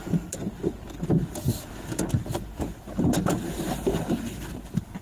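Scattered soft knocks, clicks and rustles of someone handling things inside a parked car's cabin.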